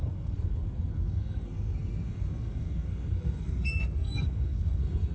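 Car interior rumble while riding as a passenger: a steady low road-and-engine drone. A couple of brief high-pitched chirps come about four seconds in.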